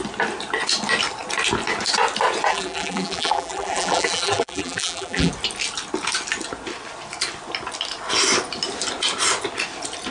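Chopsticks clicking and scraping against ceramic rice bowls and a stainless-steel stew pot while people eat, in scattered light clinks.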